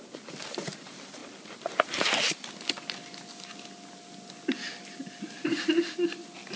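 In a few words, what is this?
bag rustling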